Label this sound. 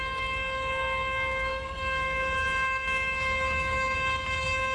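train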